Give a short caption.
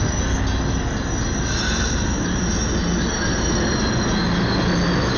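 Amtrak passenger cars rolling past close by as the train pulls into the station: a loud, steady rumble of wheels on rail, with thin, high-pitched squeals from the wheels as it slows.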